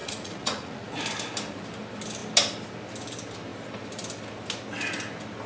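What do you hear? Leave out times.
Scattered clicks and small metallic knocks of hand tools and hardware being handled, irregular rather than a steady ratchet rhythm.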